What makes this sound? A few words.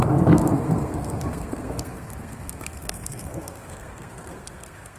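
thunder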